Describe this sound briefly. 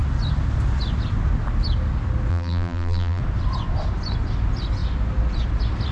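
Outdoor ambience: a steady low rumble.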